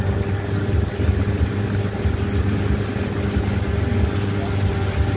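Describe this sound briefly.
Boat engine running at a steady speed, a constant low hum with overtones, over the rush of water from a passing hull's wake.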